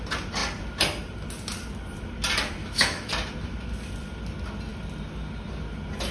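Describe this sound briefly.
Irregular clicks, clinks and scrapes of sheet-metal gas-stove parts and a screwdriver being picked up and set down on a concrete floor.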